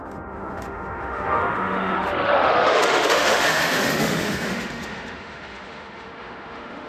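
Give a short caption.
Fighter jet engines passing low.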